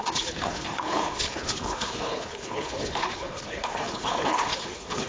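Big rubber handball being hit by hand and bouncing off concrete walls and floor during a rally: irregular sharp smacks, several close together, each with a short ring, over voices in the background.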